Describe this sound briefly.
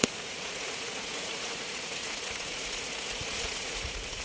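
Steady rain hissing.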